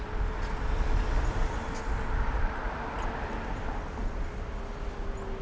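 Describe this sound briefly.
Road traffic outdoors.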